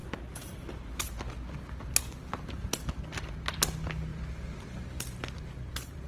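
Sharp, irregular clicks of a đá cầu shuttlecock being kicked back and forth by two players' feet, about a dozen strikes, the loudest almost two seconds in.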